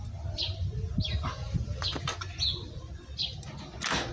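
Clutch nut on a Yamaha YBR Factor 125 being tightened by hand with a wrench: faint metal clicks and scrapes, with one sharp knock about three and a half seconds in. Several short high chirps sound over it.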